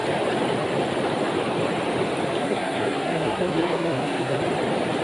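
Steady rushing of a fast-flowing river, running high after a flood.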